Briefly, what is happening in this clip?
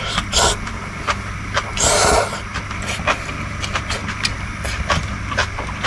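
A person slurping hot ramen noodles: three short, hissy slurps, with light clicks scattered between them.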